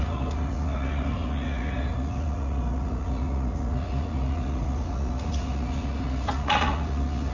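Steady low electrical hum with a few faint steady tones. A light click comes near the start and one brief, sharper and louder sound about six and a half seconds in, from handling a cookie piece and its plastic wrapper.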